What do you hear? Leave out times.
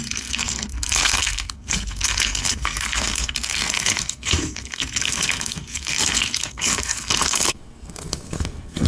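Slime being squeezed, pressed and poked by hand, making rapid crackling, popping and crunching clicks.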